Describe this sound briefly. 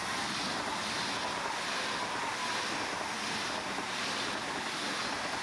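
ICE-T tilting electric high-speed train passing through a station at speed without stopping.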